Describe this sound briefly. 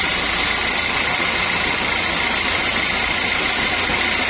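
Band sawmill running steadily as a large log is carried through the blade, a constant machine drone with a steady high whine.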